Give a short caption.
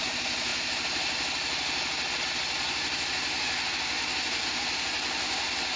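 Sawmill band saw running steadily, its engine-driven drive turning at an even speed with no cut under way.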